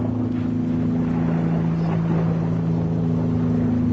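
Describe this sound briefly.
A steady low motor hum, several tones held level throughout, starts suddenly and runs on under a rough hiss.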